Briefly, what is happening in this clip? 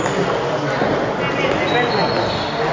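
Table tennis balls clicking on tables and bats, against a steady murmur of voices from a busy table tennis hall.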